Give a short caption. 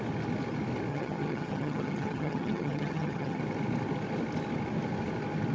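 Boat motor running steadily: a constant, unchanging hum with a few steady whining tones over it.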